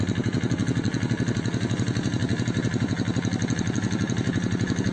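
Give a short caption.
Rice combine harvester's engine running steadily at idle while the machine stands still, an even hum with no revving.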